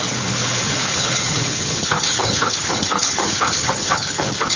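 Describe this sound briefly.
DP-AW-1200H pneumatic chicken-cage mesh welding machine running in automatic operation: a fast, even clatter from its welding and wire-feed mechanism over a steady hiss of compressed air.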